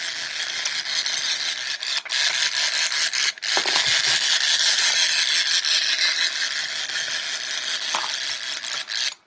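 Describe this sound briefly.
Battery-powered pocket toy fishing game running.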